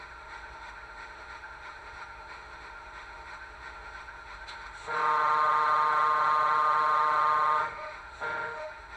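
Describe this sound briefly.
QSI Titan sound decoder in an HO-scale ALCO locomotive model, playing the ALCO 244 diesel idling steadily through its small speaker.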